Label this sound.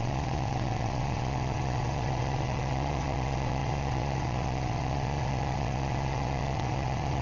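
lawn tractor engine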